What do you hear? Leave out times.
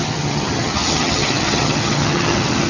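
Biplane carousel ride running, with a loud steady hiss of air over a faint low hum.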